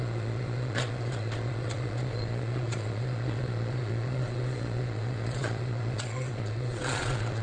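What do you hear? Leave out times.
Industrial coverstitch sewing machine's clutch motor running with a steady low hum while fabric is sewn.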